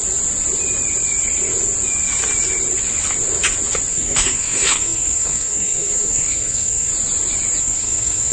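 Insects droning steadily on one high pitch, with three faint clicks about halfway through.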